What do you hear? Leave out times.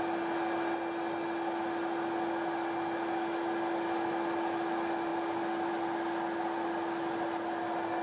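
1991 Hoover Turbopower 1 Freedom upright vacuum cleaner running steadily with its hose attached, a constant motor whine at one pitch over the rush of air.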